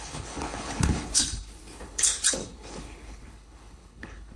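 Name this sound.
carpet tool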